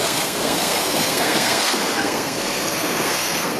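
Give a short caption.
Steady rush of wind on the microphone mixed with sea water churning alongside a boat under way.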